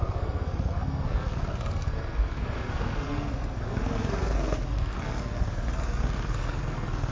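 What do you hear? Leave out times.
Grasstrack racing motorcycles running on the track, their engine pitch rising and falling as they rev.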